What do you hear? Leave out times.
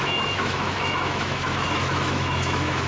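Heavy diesel engine of a construction machine running steadily.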